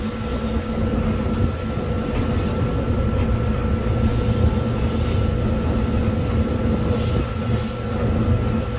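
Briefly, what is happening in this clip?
Cab of a JNR EF63 electric locomotive running along the track: a steady low rumble with a constant hum of several steady tones.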